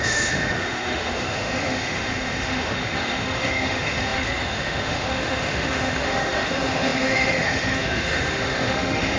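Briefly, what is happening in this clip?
Empty intermodal flatcars of a freight train rolling past close by.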